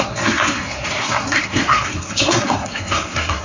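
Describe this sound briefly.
Hands mixing chicken pieces into a wet curd-and-spice marinade in a stainless steel bowl: faint, irregular squishing and rubbing.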